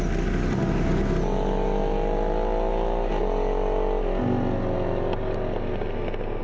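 Ducati Monster S4R's L-twin engine accelerating: its pitch climbs, drops at a gear change about two and a half seconds in, and climbs again before easing off about four seconds in.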